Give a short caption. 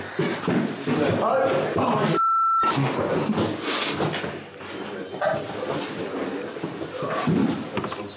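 Indistinct voices of people talking as they move along a narrow corridor.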